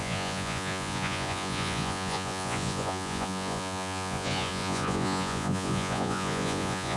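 An elk herd on the move: scattered hoof clatters, bunched about five seconds in, and a few short high mews from cow elk, all faint.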